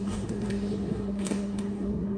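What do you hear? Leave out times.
Scattered metal clinks and knocks of bolts and door hardware being handled and fitted.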